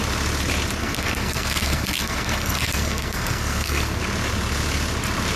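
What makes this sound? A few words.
plastic bag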